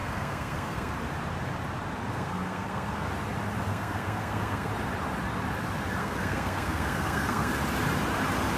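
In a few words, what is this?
traffic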